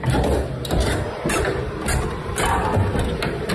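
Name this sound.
footsteps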